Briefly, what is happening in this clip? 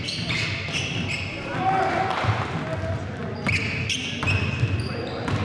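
Pickup-style basketball game in a large gym: the ball bouncing on the hardwood floor, many short high-pitched sneaker squeaks, and players' indistinct shouts, all ringing in the hall.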